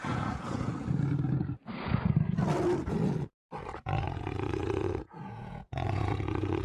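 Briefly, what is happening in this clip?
Jaguar roaring.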